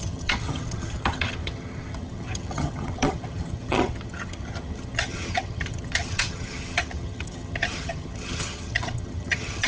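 Irregular small clicks and ticks of fingers handling Cat6 wire conductors and fitting them into a small plastic loading bar, over a low steady hum.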